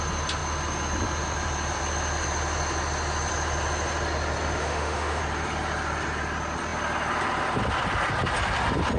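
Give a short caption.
Diesel engine of a 1989 Ford L9000 truck idling with a steady low drone, heard from in the cab.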